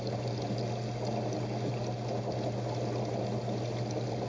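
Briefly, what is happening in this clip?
Water pouring and splashing steadily, with a constant low hum underneath.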